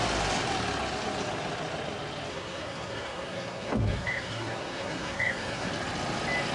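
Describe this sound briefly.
Toyota Corolla Grande's four-cylinder VVT-i engine started just after an oil change, catching at once and settling into a steady idle.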